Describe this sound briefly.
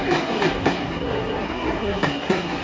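New York City subway trains running through an underground station: a steady rumble of steel wheels on rail, clicking over rail joints, and high steady wheel squeal that comes and goes.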